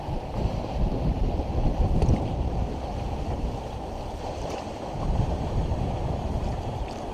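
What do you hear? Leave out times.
Wind buffeting the microphone over a low rush of river water.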